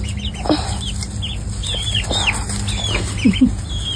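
Chickens peeping with short high chirps while foraging, with two quick low clucks about three and a half seconds in.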